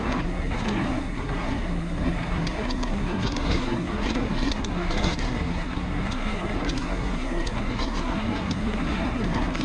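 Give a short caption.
Wind buffeting the camera microphone during a fast downhill bike ride on a dirt trail. Underneath is a steady rumble from the tyres, with an irregular rattle and clatter as the bike goes over bumps.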